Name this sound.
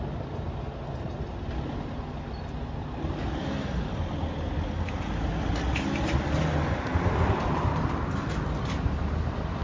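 train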